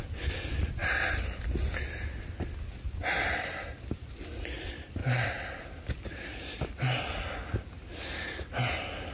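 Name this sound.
breathing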